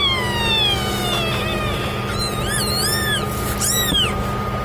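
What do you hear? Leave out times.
Newborn kittens mewing.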